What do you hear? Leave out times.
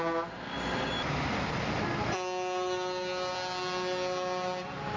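Semi-truck air horns honking as light-covered rigs roll past.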